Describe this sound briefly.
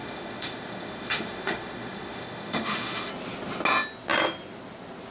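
Stainless steel bench scraper and fork clacking on the work surface: a few light taps.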